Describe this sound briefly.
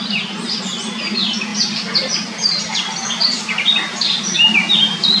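Songbirds singing in three spells of quick, high chirping phrases, the loudest sound, over a steady low hum of honeybees flying at the hive entrance.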